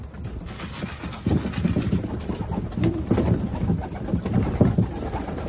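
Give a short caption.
Racing pigeons cooing in a small loft, with short pecks and shuffling at a wooden feeder.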